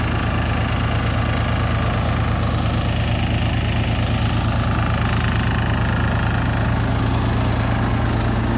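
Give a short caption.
Small Yanmar tracked rice harvester-thresher running steadily at a constant engine speed while rice sheaves are fed through it for threshing.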